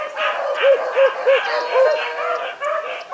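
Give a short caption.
Hunting hounds baying, many drawn-out arching calls in quick succession, as they run a rabbit's trail.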